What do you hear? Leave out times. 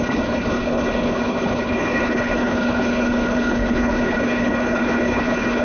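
A steady electrical hum made of several unchanging tones, one low and a few high, over a background hiss.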